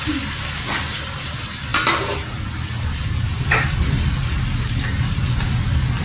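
Stir-fry sizzling in a metal wok over a portable gas stove while a metal spatula stirs it, with two sharp clinks of the spatula against the pan about one and a half and three and a half seconds in.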